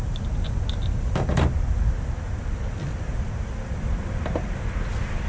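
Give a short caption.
Wind buffeting the microphone, an uneven low rumble, with a few clicks and clinks of hand tools and fittings being handled.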